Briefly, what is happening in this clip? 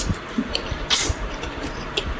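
A person slurping and chewing rice noodles in curry soup.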